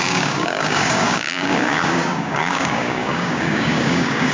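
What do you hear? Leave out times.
Motocross bike engines racing on the track, revving up and down.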